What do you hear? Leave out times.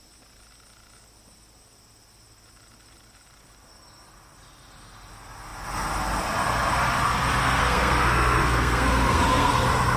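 A passing vehicle.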